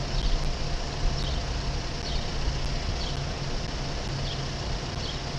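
Outdoor ambience: short high chirps that dip in pitch, repeating about once a second, over a low hum that swells and fades.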